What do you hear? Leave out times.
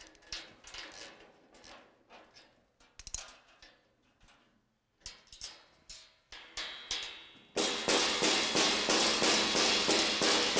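Scattered metal clinks and taps as bolts and nuts are fitted into a steel workbench frame.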